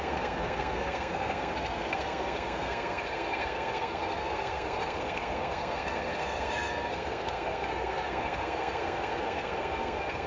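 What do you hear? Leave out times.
Class 33 diesel locomotive's Sulzer eight-cylinder engine idling steadily while the locomotive stands still.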